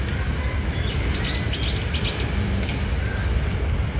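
A bird chirps three times in quick succession about one and a half seconds in, over steady low background noise.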